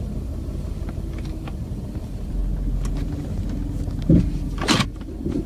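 Steady low drone of a running 1999 Jeep Grand Cherokee V8 heard inside the cabin, with a few faint ticks. A thud comes about four seconds in, a sharp click (the loudest sound) follows a moment later, and a louder bump comes near the end.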